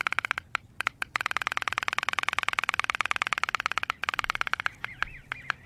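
Homemade pop-pop boat's candle-heated steam boiler running with a rapid, even putting. It breaks off briefly twice and falls to a few scattered pops near the end.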